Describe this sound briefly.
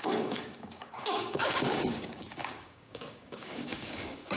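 A knife slitting the packing tape on a cardboard box.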